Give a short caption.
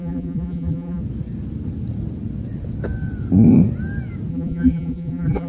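Rural outdoor ambience.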